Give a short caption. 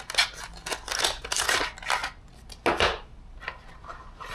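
Hands unboxing a small white cardboard box: rustling and scraping of the packaging with many small clicks, and a few sharp knocks.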